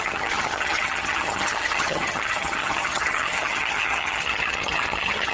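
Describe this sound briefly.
A watery curry with potato and broccoli boiling steadily in a pan, first under a glass lid.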